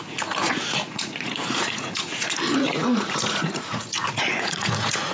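Crab shells being cracked and bitten open, with chewing: an irregular scatter of sharp cracks, crunches and wet eating sounds.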